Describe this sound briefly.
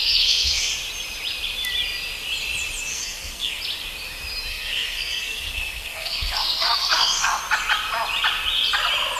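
Wild turkey gobbler gobbling again and again.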